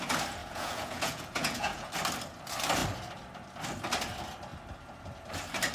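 Automated side-loader garbage truck running at the curb while its hydraulic arm handles a wheeled trash cart, with repeated short hisses and knocks over the steady engine.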